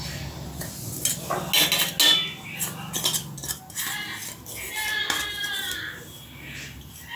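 Two sharp metallic clinks about two seconds in, with a few lighter taps around them: stainless steel kitchenware such as the mixer jar being handled on the counter.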